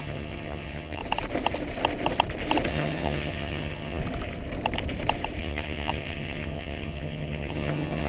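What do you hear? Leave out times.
Mountain bike rolling over a rocky dirt trail: tyres crunching over gravel and stones.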